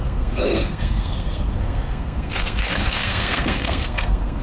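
Thin plastic bag crinkling as it is handled: a brief rustle about half a second in, then steadier crinkling from about two seconds in, over a steady low rumble.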